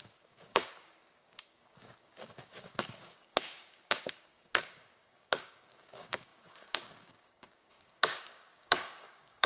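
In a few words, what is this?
axe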